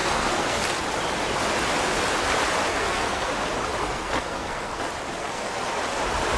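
Small surf waves washing onto a sandy beach: a steady hiss that swells and eases.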